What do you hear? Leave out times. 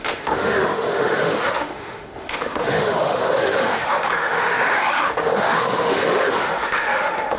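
Skateboard wheels rolling and carving across a concrete bowl, a continuous rush of wheel noise broken by several sharp clacks of the board and trucks.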